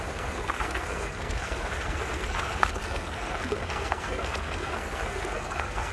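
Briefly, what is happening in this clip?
Small mountain creek rushing steadily over rocks and boulders, with a steady low rumble beneath it.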